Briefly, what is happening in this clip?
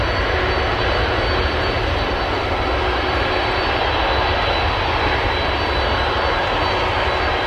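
Jet engines of a Boeing 747-400 freighter running at taxi power.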